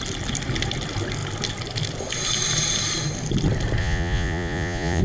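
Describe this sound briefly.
Scuba diver breathing through a regulator underwater.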